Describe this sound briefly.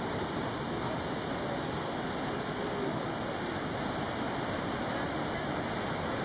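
Iguazu Falls' waterfalls pouring: a steady, loud rush of falling water.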